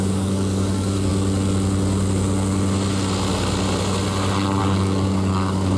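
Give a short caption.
A Zeppelin NT airship's piston engines and propellers running steadily, a loud low drone that holds one pitch throughout.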